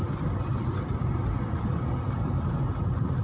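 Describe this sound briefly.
Steady road and engine rumble of a moving car heard from inside its cabin.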